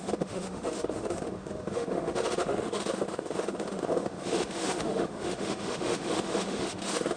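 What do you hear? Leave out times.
Pen nib scratching across paper in rapid, continuous sketching strokes.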